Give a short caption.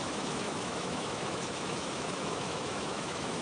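Steady rain, an even hiss with no breaks or separate drops standing out.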